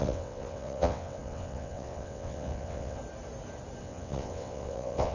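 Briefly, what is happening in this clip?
Hollow rumble of footsteps on a jet bridge's floor as people walk down it toward the aircraft door, over a steady hum.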